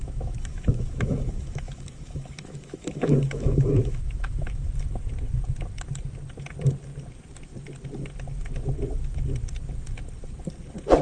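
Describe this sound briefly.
Underwater sound of a diver.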